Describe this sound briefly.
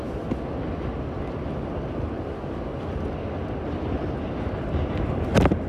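Subway train running at speed, heard from inside the car: a steady rumble of wheels on rail.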